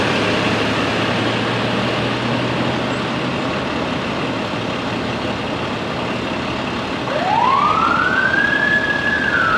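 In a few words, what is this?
siren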